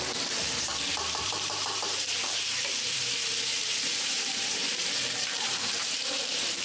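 Chicken pieces sizzling in oil on a hot flat griddle (tawa) over a gas flame, a steady frying hiss. About half a second in there is a quick run of metallic clicks as tongs handle the meat against the pan.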